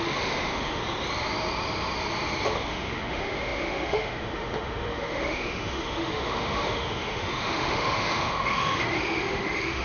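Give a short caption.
Battery-powered RC car's electric motor whining, the pitch rising and falling over and over as it speeds up and slows down, with a few sharp clicks and knocks; the car is running on a low battery.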